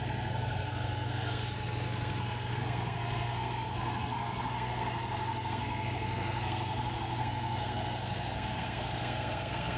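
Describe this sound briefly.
The engine on a sand-dredging pontoon runs steadily, driving the sand suction pump.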